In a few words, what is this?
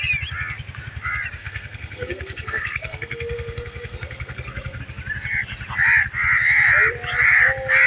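crow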